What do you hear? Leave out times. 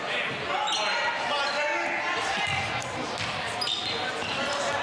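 A handball bouncing on a hardwood gym floor as players dribble and pass, mixed with players' voices calling out, all echoing in a large gymnasium.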